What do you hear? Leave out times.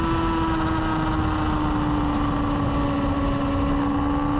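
Sport motorcycle engine running at highway cruising speed.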